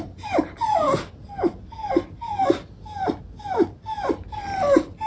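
Chow chow dog whining: a run of short whimpers, about two a second, each falling in pitch.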